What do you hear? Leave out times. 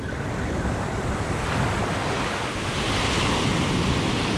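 Ocean surf breaking and washing up over a sandy beach.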